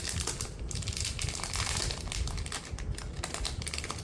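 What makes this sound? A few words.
plastic bag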